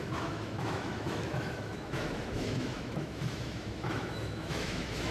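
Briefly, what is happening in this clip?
Knife or cleaver cutting up a stingray on a board.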